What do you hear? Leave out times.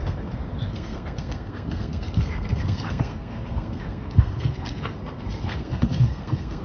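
Two dogs play-wrestling on the ground.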